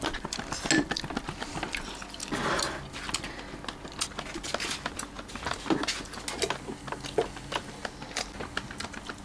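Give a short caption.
Eating sounds at a meal: chopsticks and spoons clicking against porcelain bowls, with chewing. The clicks are light and scattered.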